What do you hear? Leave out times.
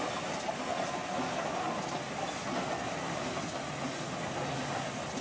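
LNER A3 Pacific steam locomotive Flying Scotsman rolling slowly into the station with its train: a steady hiss of steam over the rumble of wheels and coaches.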